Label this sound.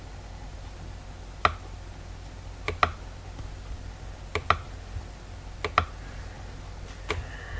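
computer mouse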